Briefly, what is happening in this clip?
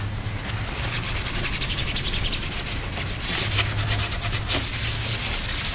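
A gasoline-dampened cloth rag rubbed back and forth in quick strokes on a Suzuki DR-Z400's metal exhaust pipe, scrubbing off rubber residue.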